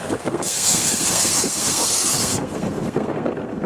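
Wind buffeting the microphone over the steady rush of a boat moving through the sea. A high hiss cuts in about half a second in and drops away past halfway.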